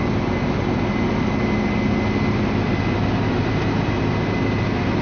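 Steady drone of harvest machinery, a tractor pulling a grain cart with a Case IH combine running alongside, heard from inside the tractor cab. A thin, high, steady whine sits over the low engine hum.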